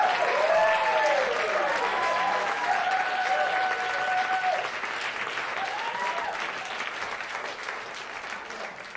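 Club audience applauding and cheering, with whooping voices and one long held call that stops about four seconds in. The applause dies away steadily toward the end.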